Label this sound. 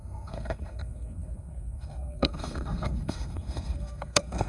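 plastic bag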